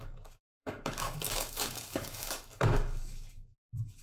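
A cardboard trading-card box being handled, its packaging rustling and crinkling, with one loud thunk a little before the three-second mark as the box is set down on the table.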